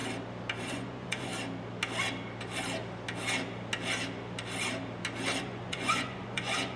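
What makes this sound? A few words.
file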